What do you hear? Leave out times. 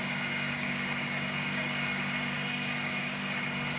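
Bullet-style personal blender running steadily, blending a smoothie of honeydew melon, kale, ginger, berries and banana.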